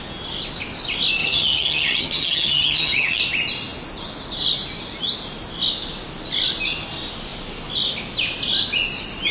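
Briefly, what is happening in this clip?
Dense chorus of many small songbirds chirping and twittering, high-pitched and continuous.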